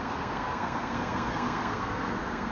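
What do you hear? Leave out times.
Steady road traffic noise from cars driving past on the street, mostly the hiss of tyres on the road.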